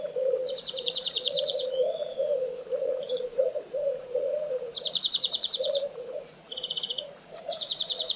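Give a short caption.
Birds calling.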